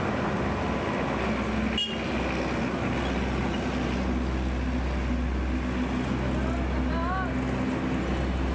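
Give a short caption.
Busy street noise: steady traffic rumble with indistinct voices.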